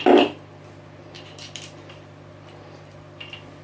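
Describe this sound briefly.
Metal parts of a CO2 regulator and its manifold block clinking and knocking as they are handled and set down on a table, with a hex key among them.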